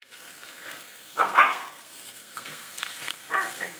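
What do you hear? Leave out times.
A dog yelping and barking in short bursts, several times.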